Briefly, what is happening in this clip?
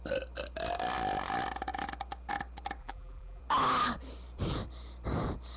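A man burping deliberately and loudly.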